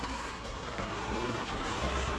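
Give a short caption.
Skis sliding and scraping over hard, wind-packed snow on a downhill run, with wind rumbling on the microphone in gusts.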